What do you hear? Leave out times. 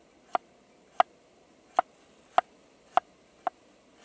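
Steel cleaver chopping fresh turmeric root on a thick wooden chopping block.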